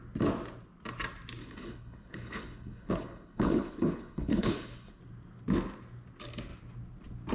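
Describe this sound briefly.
Irregular knocks and thunks, a dozen or so, from a cardboard box and a resin-coated 3D-printed plastic mold being handled and set down on a wooden workbench.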